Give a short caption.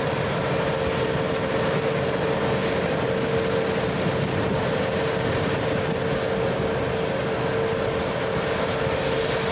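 Claas combine harvester running steadily while it harvests and unloads grain through its auger into a tractor-drawn trailer alongside, a constant machinery drone with a steady mid-pitched hum and the tractor's engine mixed in.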